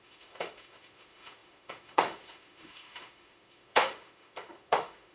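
Snap fasteners on a fabric aircraft window sunshade clicking onto their suction-cup mounts as the panel is pressed into place: four sharp snaps, the loudest about one and a half and three and a half seconds in, with faint handling in between.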